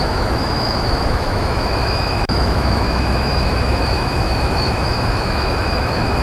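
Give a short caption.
Night insect chorus: a steady, high cricket trill.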